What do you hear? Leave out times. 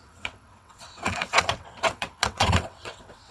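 A run of light, irregular clicks and taps of hands handling a laptop and its keys.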